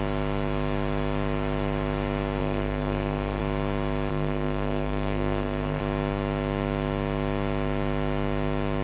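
Steady electrical mains hum: a constant low buzz with many even overtones, unchanging throughout.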